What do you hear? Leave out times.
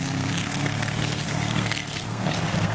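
Lifted Dodge Durango on large mud tires running hard through a mud pit.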